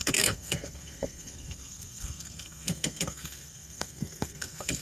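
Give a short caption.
Cast net's hand line being hauled in over the boat's bow and coiled, with scattered clicks, knocks and rustles.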